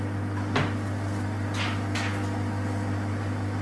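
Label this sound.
oven door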